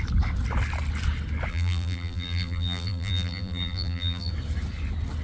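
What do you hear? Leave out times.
Outdoor riverside ambience.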